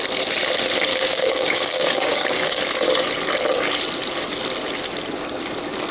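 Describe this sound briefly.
Water poured in a steady stream from a plastic measuring jug into a mixing bowl onto sourdough starter, splashing and trickling.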